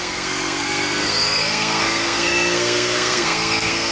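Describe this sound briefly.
BMW car engine accelerating, its pitch climbing steadily.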